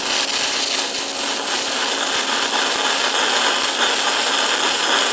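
Shielded metal arc (stick) welding with an E6010 electrode on steel pipe: a steady, loud crackling hiss as the arc burns in a tack weld.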